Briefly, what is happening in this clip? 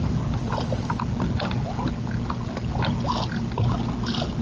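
Irregular small clicks and knocks from a fishing reel being cranked and the rod and tackle being handled while a fish is played, over a steady low hum.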